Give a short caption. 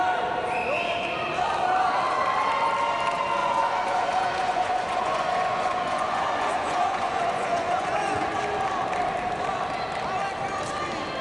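Sports-hall hubbub of several overlapping voices calling out from around the mat, with scattered dull thuds of impacts among them.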